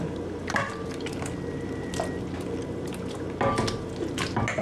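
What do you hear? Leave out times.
Metal ladle clinking and scraping against a stainless steel bowl while scooping cooked shrimp out of it.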